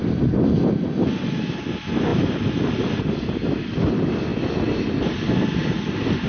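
Electric ducted-fan model jet in flight, heard as a steady, low, rough rushing noise.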